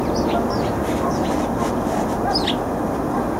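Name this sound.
bird and cat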